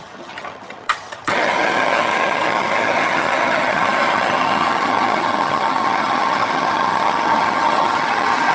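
Gas torch clicked twice as it is lit, a little under one and a half seconds in, then burning with a steady hiss as it heats copper for soldering.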